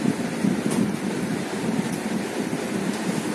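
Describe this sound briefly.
Steady rushing background noise with no speech, a little uneven in level, with a couple of faint brief clicks.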